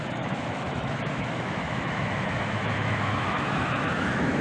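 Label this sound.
car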